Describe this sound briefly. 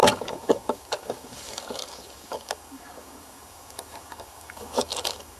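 Small clicks and light metallic clinks of .22 rimfire cartridges being handled and loaded by hand.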